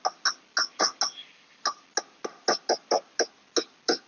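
A pen tip tapping and clicking against a writing board as letters are written one after another: faint, short ticks, about three a second at an uneven pace.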